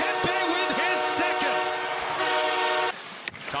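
Arena goal horn sounding as one steady, many-toned blast over a cheering crowd after a home-team goal. It cuts off suddenly about three seconds in.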